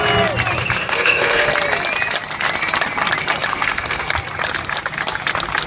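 Crowd applauding, with a few voices calling out in the first couple of seconds. The clapping dies down toward the end.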